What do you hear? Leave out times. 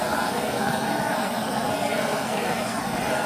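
Handheld propane torch burning with a steady rushing hiss as its flame is played over a clay slab, drying a coat of sodium silicate.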